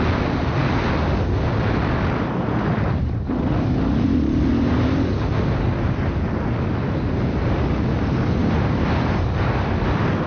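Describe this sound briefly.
Motocross bike engine revving hard and dropping back as the throttle is opened and shut around the track, with wind rushing over the bike-mounted GoPro's microphone.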